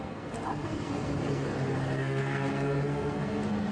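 A coach's diesel engine running close by: a steady drone with an even pitch that sets in about a second in and grows slowly louder.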